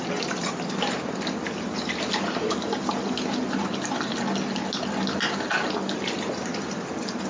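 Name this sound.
dog eating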